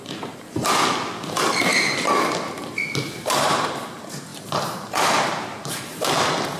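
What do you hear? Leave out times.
Badminton rackets hitting a shuttlecock in a rally.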